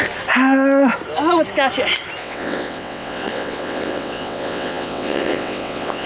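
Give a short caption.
Footsteps crunching through brush and loose rock, with scattered clicks and knocks.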